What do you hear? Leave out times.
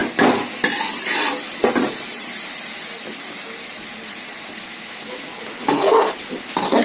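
A spatula scraping and knocking against a pan while the cooked brinjal and gram-flour sabzi is stirred and scooped out.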